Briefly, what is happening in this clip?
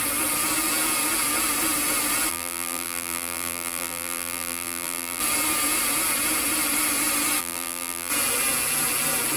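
Triangle Sport HD140 electric line winder running steadily at speed, turning a big-game reel's handle to spool mono fishing line onto it.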